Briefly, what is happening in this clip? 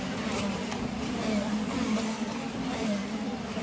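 IndyCar race cars' 2.2-litre twin-turbo V6 engines running hard as the cars pass along the street circuit. It is a continuous, steady engine noise with short rising notes from cars accelerating.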